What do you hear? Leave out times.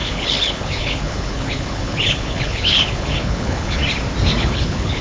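Small birds chirping.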